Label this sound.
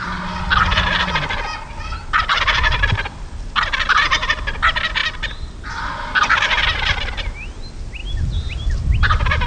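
turkey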